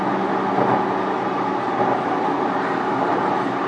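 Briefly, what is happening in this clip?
JR East E233 series electric train running, heard from inside a motor car: a steady rumble of wheels on rail with faint steady hums from the traction equipment.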